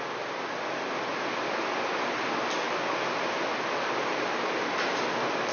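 Steady, even hiss of classroom room noise, with a few faint ticks.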